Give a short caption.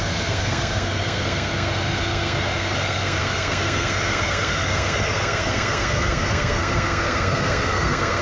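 Combine harvester working in a stubble field, a steady mechanical drone of engine and threshing machinery that grows slowly louder as the machine draws closer.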